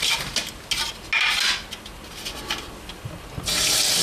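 Kitchen containers being handled: a few clinks and a short scraping rub about one and a half seconds in. Near the end a kitchen tap is turned on and water starts running steadily.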